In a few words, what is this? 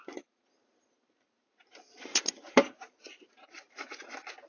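plastic panel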